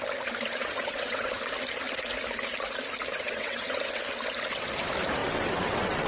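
Steady noise of running water, like a river flowing, which swells into a louder, fuller hiss near the end.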